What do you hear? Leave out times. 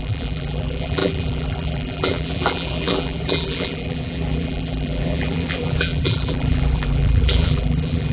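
Stir-fried rice noodles (hủ tiếu xào) sizzling in a wok while a metal spatula scrapes and knocks against the pan at irregular moments.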